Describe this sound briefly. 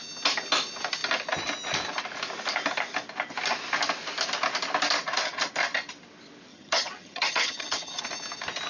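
Small metal parts and linkages inside an opened Kodak Carousel slide projector clicking and clinking as they are handled and worked loose with a screwdriver. Rapid, irregular clicks.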